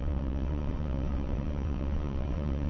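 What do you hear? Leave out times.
Steady low rumbling drone, loud and unchanging, with faint steady hum tones running through it.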